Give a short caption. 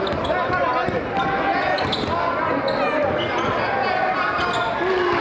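Basketball game sound: a basketball being dribbled and bounced on the court under a steady mix of crowd and player voices.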